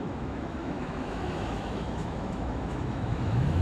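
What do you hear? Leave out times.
Tatra T3M tram.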